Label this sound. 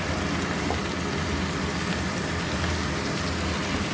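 frying food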